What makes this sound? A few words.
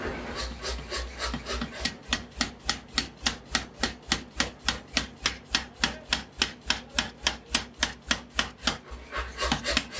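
power hammer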